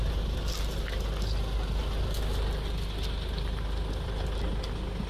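Goats browsing in a thorny argan tree: scattered light crackles and snaps of twigs and leaves over a steady low rumble.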